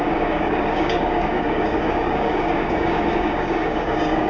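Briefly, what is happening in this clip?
Steady mechanical rumble and hum from a running household appliance, with a few faint light clicks.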